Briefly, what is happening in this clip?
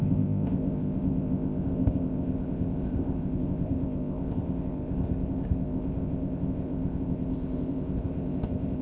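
Steady low rumble inside a jet airliner's cabin as it taxis at low speed toward the gate after landing, its engines running at idle.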